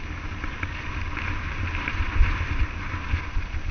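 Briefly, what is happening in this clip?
Mountain bike descending a rough dirt singletrack, heard from a helmet camera. Wind rumbles on the microphone under a steady hiss, with a constant patter of small clicks and rattles from the tyres and bike over the trail.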